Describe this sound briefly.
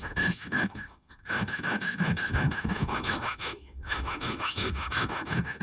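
Small hand file rasping in fast back-and-forth strokes across the tip of a 2.5 mm rust-proof steel wire, shaping the point of an eel hook.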